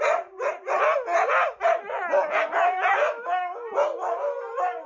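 Siberian huskies howling and yowling in a string of short, wavering calls, several a second, that cut off abruptly near the end.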